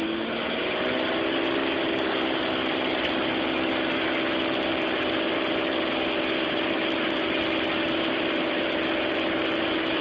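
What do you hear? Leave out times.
Small propeller plane's engine heard from inside the cabin, running steadily at low power.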